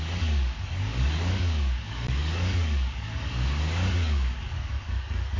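Motorcycle engine being revved up and down repeatedly, the revs rising and falling about once a second.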